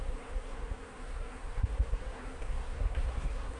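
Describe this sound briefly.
Asian honey bees (Apis cerana) buzzing in a steady low hum around a cluster of bees on an opened wooden hive, with a few soft low knocks from handling the hive.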